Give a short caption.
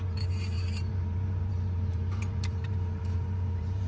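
A steady low mechanical drone from a running machine, with a level higher tone riding on it. Scattered metallic clicks and clinks of hand tools on the open injector and valve gear of a Cummins engine come and go over it.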